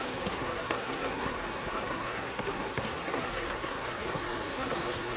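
Electric food processor running steadily, grinding cashews, water and nutritional yeast into a thick sauce.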